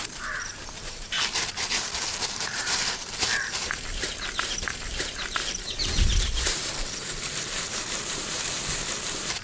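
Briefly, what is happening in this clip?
Crackling rustle of plastic-gloved hands pressing a potato patty into dry breadcrumbs to coat it.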